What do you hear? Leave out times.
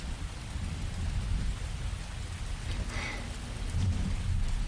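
Heavy rain falling, with a deep rumble of thunder underneath.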